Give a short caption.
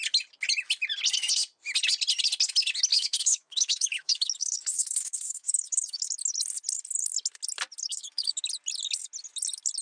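A boy's ranting voice sped up so far that it has become rapid, high-pitched squeaky chatter with no words left to make out. It climbs higher and gets denser as it goes, ending as an almost continuous chirping twitter.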